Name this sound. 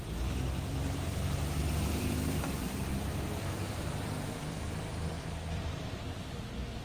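bus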